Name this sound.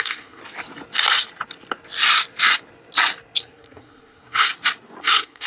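leaves rustling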